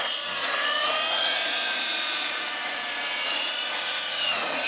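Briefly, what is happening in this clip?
Radio-controlled model helicopters flying aerobatics: engine and rotor whine from several machines at once, the pitch constantly sliding up and down as they manoeuvre.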